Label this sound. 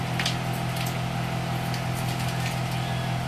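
songbird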